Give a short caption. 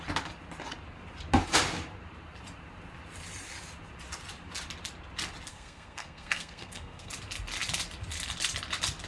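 Trading card box and foil card packs being handled.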